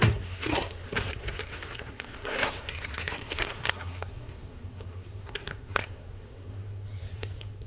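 Footsteps on a hard floor, then rustling and a scatter of light clicks and knocks as small objects and papers are handled, over a steady low hum.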